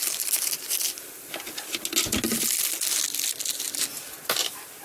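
Small clear plastic hardware bag crinkling as it is handled and opened, with small clicks from the bolts and nuts inside and one sharp click near the end.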